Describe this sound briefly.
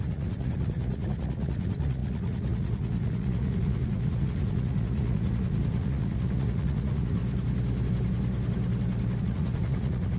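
Gyrocopter engine idling steadily in flight, heard from inside the open cockpit with wind noise.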